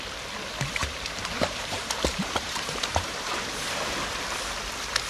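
Boston terrier paddling in a swimming pool: a run of short splashes and slaps in the first three seconds or so and one more near the end, over a steady rush of running water.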